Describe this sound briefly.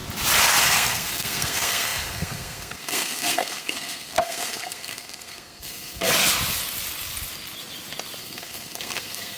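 A cleaver chopping on a wooden chopping board.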